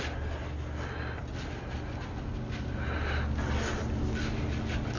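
Granulated white sugar sprinkled by hand onto a salmon fillet on a metal sheet pan: a few faint pattering spells of falling granules over a low steady hum.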